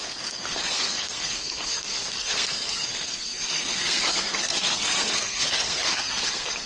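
Rustling and crackling of wet leaves and undergrowth as a gloved hand works through the leaf litter picking termite mushrooms. A few sharp snaps stand out, near the start, about two seconds in, and near the end.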